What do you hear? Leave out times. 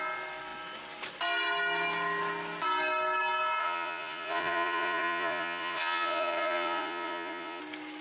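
A concerto of five church bells in E-flat, rung by hand in the traditional scales.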